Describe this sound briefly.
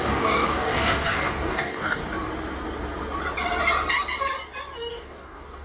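Class 150 Sprinter diesel multiple unit running into the platform and braking to a stop, its diesel engine humming under a rising rumble.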